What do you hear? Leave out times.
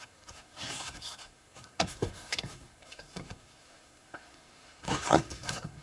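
Hands handling a wooden lantern and its cable on a wooden workbench: scattered rubbing and scraping.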